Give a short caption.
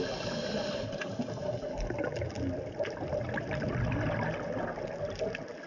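Scuba diver breathing through a regulator underwater: a short hiss on each inhale.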